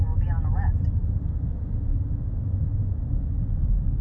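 Steady low rumble of a car's engine and tyres on the road, heard inside the cabin while driving.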